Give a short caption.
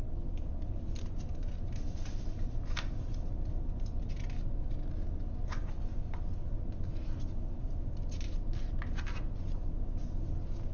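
A picture book being opened and its pages turned: scattered short paper rustles and soft clicks over a steady low hum.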